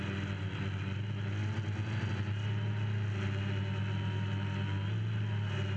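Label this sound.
drone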